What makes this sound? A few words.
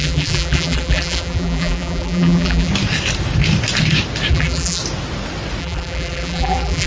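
paper handling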